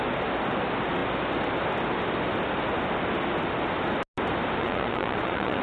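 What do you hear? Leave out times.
Loud, steady rush of water, as from floodwater pouring or a downpour.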